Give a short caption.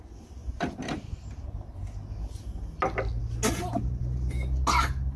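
A boy coughing and gagging on a foul-tasting drink.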